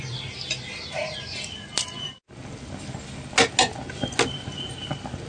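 Sharp clicks and clinks of okra on a metal skewer being turned over a charcoal brazier, three close together about three and a half seconds in.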